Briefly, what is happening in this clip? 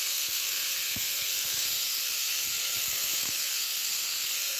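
Electric angle grinder with an abrasive disc grinding into a metal frame, a steady loud hissing rasp over the motor's whine, with irregular scrapes as the disc bites.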